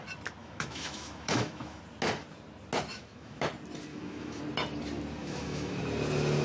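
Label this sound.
cleaver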